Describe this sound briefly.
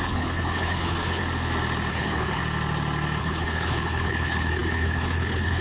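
Mahindra tractor's diesel engine running steadily under load while it drives through loose dirt with a box blade.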